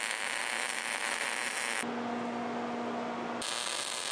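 Wire-feed (MIG) welder laying tack welds on steel flat bar: the arc's crackling hiss runs for about two and a half seconds, stops for about a second and a half, leaving a low hum, then starts again near the end.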